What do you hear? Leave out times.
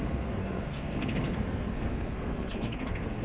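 A crowd of ruby-throated hummingbirds making many short, high-pitched squeaky chips and chatters all the way through, the calls of birds squabbling over feeder ports, with the whir of their wings.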